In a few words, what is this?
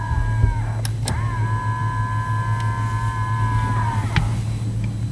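power window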